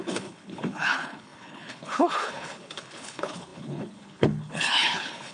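A 3/4-inch PVC pipe being forced through a rubber Uniseal pipe-to-tank grommet in a plastic barrel, a really tight fit: short scrapes and rubbery squeaks, with a sharp knock near the end.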